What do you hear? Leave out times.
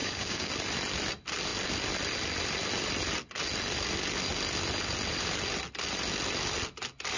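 Electric impact wrench hammering on a rusted wheel-hub axle nut through a socket, trying to break it loose.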